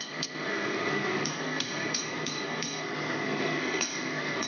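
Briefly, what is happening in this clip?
Hand hammer striking hot steel on an anvil, setting a shrink-fit rivet through the caliper arm.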